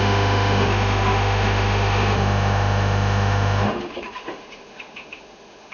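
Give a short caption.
Automatic coffee machine's pump running with a steady hum as it dispenses coffee and milk into a cup.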